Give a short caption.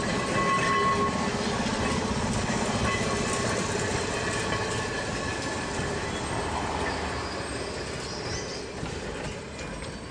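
Vintage Manx Electric Railway tramcar and trailer rolling slowly over depot track and points, with a steady rumble and rattle and high wheel squeal.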